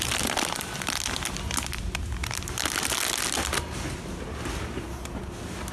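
Plastic packet of Fruit-tella sweets crinkling and crackling as it is handled, a run of sharp rustles that stops about three and a half seconds in.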